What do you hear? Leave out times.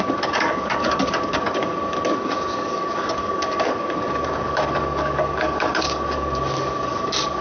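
Irregular small clicks and scrapes of a hand screwdriver working the lid screws on the front edge of an egg incubator, the tip catching and turning in the screw heads.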